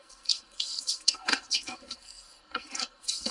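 Clear plastic strip storage containers full of diamond-painting drills being handled and slid into a fabric carry case: a string of irregular light plastic clicks and knocks.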